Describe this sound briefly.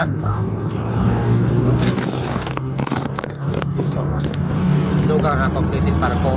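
Engine and road noise of a moving passenger jeepney heard from inside the crowded cabin: a steady low drone that shifts in pitch a few times as it changes speed.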